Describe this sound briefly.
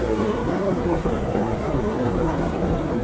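Motorcycle engine running under way, its note rising and falling with the throttle several times, under a steady rush of wind on the microphone.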